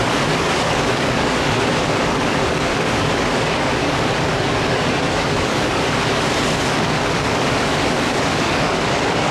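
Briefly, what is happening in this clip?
Pacific surf breaking over a rocky shore.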